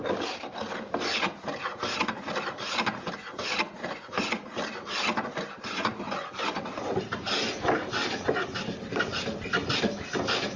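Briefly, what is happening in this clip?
Metal bench hand plane cutting shavings along a sapele tiller blank in quick repeated strokes, each a rasping hiss of the blade shearing the wood.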